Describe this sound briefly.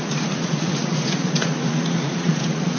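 Two sleeved Magic: The Gathering card decks being shuffled by hand: a light, irregular pattering of sleeved cards sliding and snapping together, over a steady low hum.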